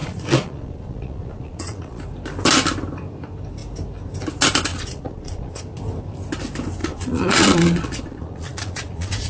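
A small knife peeling the skin off an unripe green mango: short scrapes and clicks of the blade on the firm fruit, with a few louder knocks against a metal tray. A brief voice-like sound about seven seconds in.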